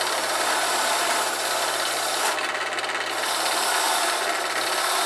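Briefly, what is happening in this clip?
Bench drill press spinning a wire cup brush with a small forged steel horseshoe piece held against it: a steady motor hum under the scratchy rasp of the wire bristles scouring the metal.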